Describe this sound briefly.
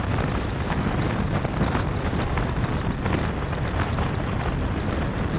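Steady rumble of a car driving at highway speed: tyre and road noise with wind buffeting the microphone, heaviest in the low end.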